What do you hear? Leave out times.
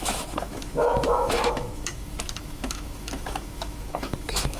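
Hands handling the plastic waste ink pad cover and housing under an Epson L-series inkjet printer.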